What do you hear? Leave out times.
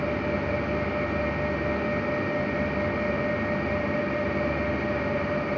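Steady background hum and noise with a constant mid-pitched whine, no distinct knocks or beeps.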